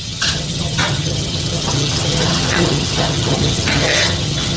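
Professional kitchen sounds: a steady sizzling hiss over a low hum, with a few short clinks and knocks of plates and utensils as lobster is plated.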